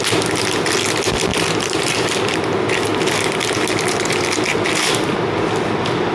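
Small clear plastic bag crinkling and crackling as bundled white earphones are unwrapped and pulled out of it. The dense run of crackles stops about five seconds in.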